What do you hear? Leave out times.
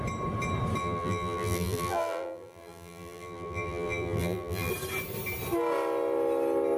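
Diesel locomotive's multi-chime air horn blowing a chord in several blasts at a grade crossing. A blast ends just as the sound begins.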